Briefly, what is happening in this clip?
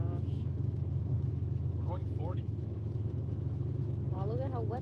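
A car's engine and road noise, heard from inside the cabin while driving.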